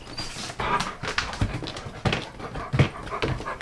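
Husky panting, with quick breaths coming one after another.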